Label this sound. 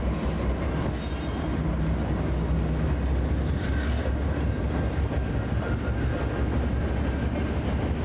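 freight train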